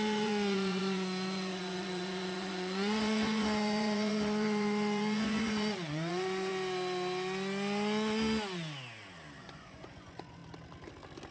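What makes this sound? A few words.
chainsaw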